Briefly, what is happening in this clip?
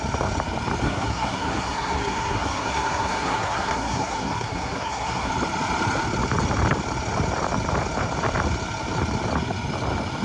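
Truck engine running steadily, with a high, steady whine over the engine noise.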